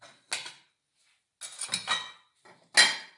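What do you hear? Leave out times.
Ceramic plates and cutlery clinking and knocking as they are handled and set into a dishwasher's coated wire rack. The clatter comes in three bouts with quiet pauses between.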